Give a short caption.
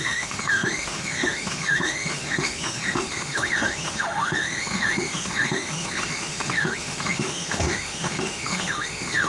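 Casdon toy Hoover Electron 1100 washing machine turning its drum, its suspension squeaking over and over in quick rising and falling squeals over a steady hum.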